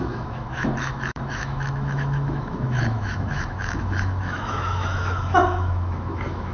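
Siberian husky making quick, repeated rasping gasps with its mouth wide open, several a second.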